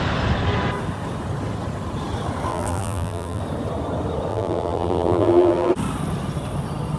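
Road traffic passing close: a motorcycle and a car go by, with engine noise over a steady traffic background. One engine's pitch rises about four and a half seconds in.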